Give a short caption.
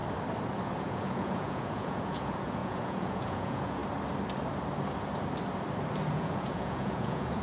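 Steady outdoor background noise with insects trilling continuously throughout.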